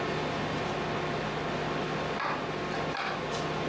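Two short, sharp knocks less than a second apart, about two and a half seconds in: a plywood part being handled against a CNC router's wooden mount. A steady hum runs underneath.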